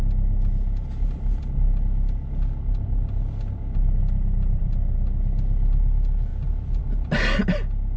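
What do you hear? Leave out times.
Car engine running low and steady while reversing slowly into a parking bay, with the parking sensors sounding.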